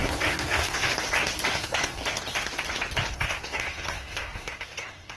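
Audience applauding, a dense patter of many hands clapping that gradually fades and stops just before the end.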